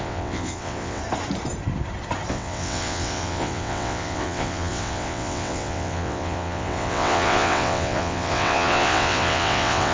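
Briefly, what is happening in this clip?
English Electric Class 37 diesel locomotive D6948 working a train, heard from an open window of a carriage behind it, with the clatter of the coach wheels.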